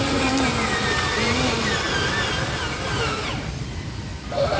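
Small electric motor and gearbox of a radio-controlled dump truck whining as it drives carrying a load of soil, the pitch rising and falling with the throttle. The sound drops away briefly about three and a half seconds in.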